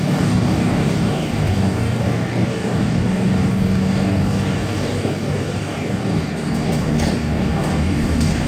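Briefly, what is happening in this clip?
Bus engine running and road noise heard from inside the cabin, the low engine hum shifting in pitch now and then, with a few knocks and rattles.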